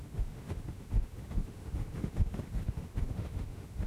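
Irregular low rumble on the microphone, like wind buffeting, rising and falling unevenly.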